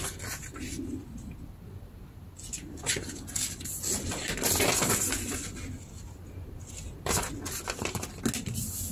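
Newspaper rustling and tearing in the hands, in three short, soft bouts with pauses between them.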